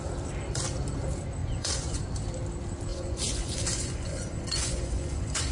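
Machete chopping at cassava stalks: about five sharp strokes roughly a second apart, the one about two seconds in the loudest.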